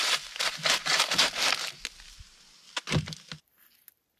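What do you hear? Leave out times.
Burger patties sizzling on a portable gas grill, with a few sharp clicks.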